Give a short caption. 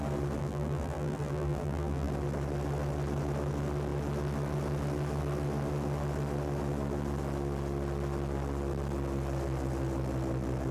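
Airboat engine and its open air propeller running at cruising speed, a loud, steady drone whose pitch shifts slightly as the boat travels.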